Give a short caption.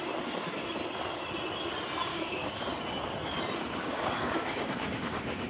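Double-stack container freight train rolling past close by: steady rumble and clatter of wheels on rail, with short high wheel squeals.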